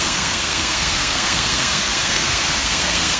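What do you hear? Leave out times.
Tall waterfall plunging into its pool, a steady, even rush of falling water heard from close by.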